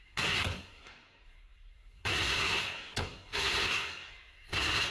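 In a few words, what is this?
gunshot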